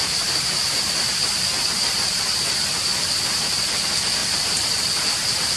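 Insects buzzing steadily in one unbroken high-pitched drone over a faint even hiss.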